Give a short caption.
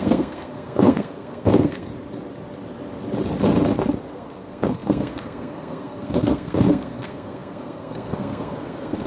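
Vacuum cleaner running over a rug.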